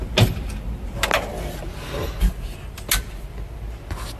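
Three sharp clicks spread over a few seconds from switches being flipped on the sprayer's cab console as power is put to the Raven GPS monitor.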